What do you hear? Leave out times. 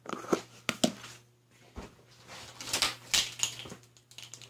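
Metal fork clinking against a glass bowl and working through ground chicken with minced garlic and brown sugar.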